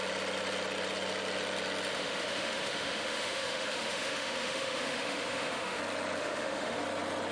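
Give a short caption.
Minneapolis-Moline G-1350 tractor engine idling steadily.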